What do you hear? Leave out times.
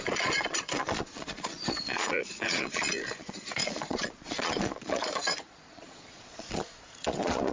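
Irregular metallic clinks and knocks as a bolted-on metal engine mount bracket plate is worked loose and wiggled up out of a crowded engine bay, knocking against the parts around it. The clinking comes in clusters with short quieter pauses.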